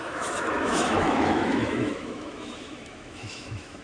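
A car driving past on the street, its noise swelling to a peak about a second in and fading away over the next second or so.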